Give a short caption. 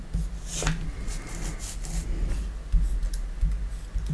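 Light clicking of a computer keyboard and mouse.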